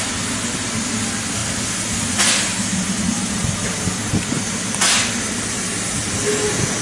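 Railway locomotive running with a steady low rumble, cut by three short bursts of hiss about two and a half seconds apart.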